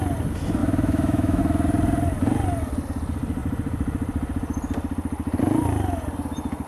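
Benelli motorcycle engine running at low speed. It is held at steadier, higher revs for about a second and a half, then drops back. About five and a half seconds in, a short throttle blip rises and falls.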